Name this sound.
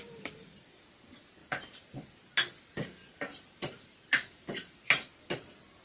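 spoon and wok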